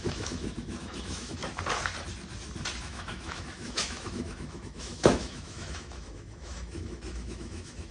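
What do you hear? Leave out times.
Oil pastel rubbing and scratching across paper on a wooden table as an area is shaded in with quick back-and-forth strokes, faint and steady. A few sharp taps stand out.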